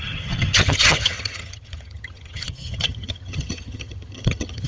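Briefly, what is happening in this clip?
Wind buffeting the microphone of a GoPro mounted on an Air Hogs toy plane, broken by sharp knocks and scrapes as the plane hits and tumbles through grass.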